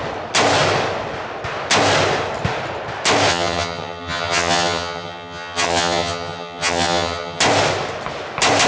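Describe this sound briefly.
Gunshots fired one at a time, about two dozen in all.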